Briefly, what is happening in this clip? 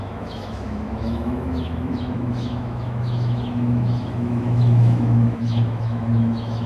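Outdoor background.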